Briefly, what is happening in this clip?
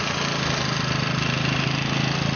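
Street traffic and a small engine heard from a moving vehicle: a loud, steady rushing noise.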